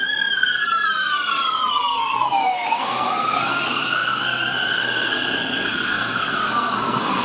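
Emergency vehicle siren wailing on the road, its pitch rising and falling slowly, twice over.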